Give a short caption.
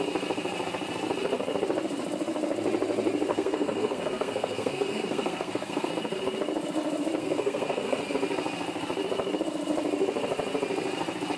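Cordless drill spinning a wooden rolling pin wrapped in 80-grit sandpaper as a makeshift drum sander, grinding across a board.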